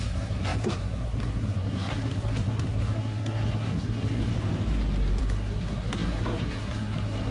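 Loaded log truck's engine running steadily, its low note growing heavier about four and a half seconds in, with a few sharp knocks, the loudest about half a second in.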